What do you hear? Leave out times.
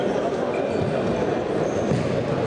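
Steady, echoing din of a sports hall during an indoor futsal game: a dense wash of players' and spectators' voices, with short high squeaks of shoes on the court floor scattered through it.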